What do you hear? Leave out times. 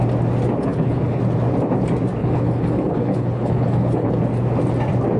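Interior running noise of a JR Kyushu 783 series electric limited-express train at speed: a steady rumble of wheels on rail with a low, even hum and scattered small clicks and rattles.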